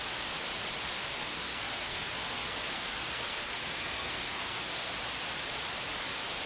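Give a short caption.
Steady, unbroken static hiss, like white noise, strongest in the high frequencies and never changing in level.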